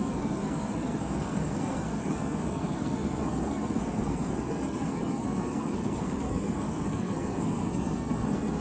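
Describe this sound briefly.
Preet tracked combine harvester running steadily while cutting and threshing soybeans: an even, unbroken engine and machinery noise.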